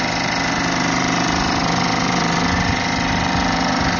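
Electric motor and hydraulic pump of a hydraulic-cylinder brick press running with a steady hum and a fast mechanical rattle.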